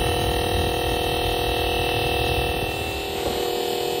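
A low, steady electrical hum with hiss, made of several fixed tones that do not change.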